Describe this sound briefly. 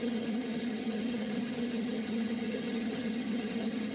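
Double Fairlie steam locomotive standing with steam hissing steadily, over a steady low hum.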